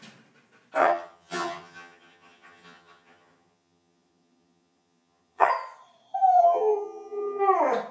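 Siberian husky in a wire crate giving a few short breathy huffs, then after a pause a sharp yelp and a long howl of about two seconds that drops in pitch at the end.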